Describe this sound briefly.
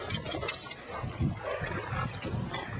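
A retriever wading and splashing through shallow water as it searches for a thrown rock, with dog sounds.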